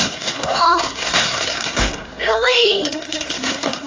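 Two short rising-and-falling exclamations from a child's voice, with sharp clicks and knocks as a gift box of plastic toys is handled.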